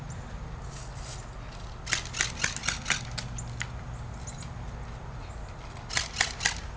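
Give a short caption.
Airsoft guns firing sharp pops. Single shots come first.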